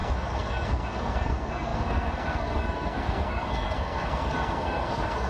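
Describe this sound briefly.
A freight train rolling past on steel wheels.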